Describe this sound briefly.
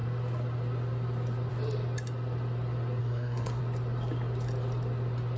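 A steady low hum from a running kitchen appliance, with light clicks and wet squishing as pickled jalapeños are poured and shaken out of a metal can into a plastic container.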